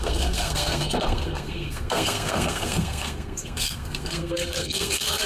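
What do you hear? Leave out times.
Hands handling a trading-card box.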